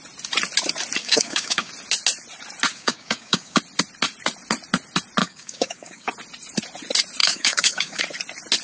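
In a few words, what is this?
bamboo poles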